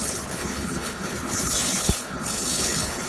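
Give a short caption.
Lathe spinning an Alumilite resin blank with a hardened CA-glue end while a turning tool cuts it.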